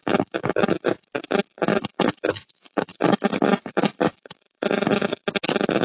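Talking over a video-call link, chopped into short bursts with abrupt silences between syllables.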